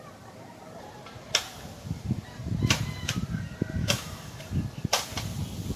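Five sharp clicks at irregular intervals over a low, uneven rumble that grows louder about two seconds in.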